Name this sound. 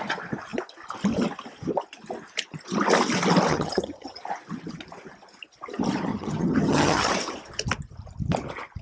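elephant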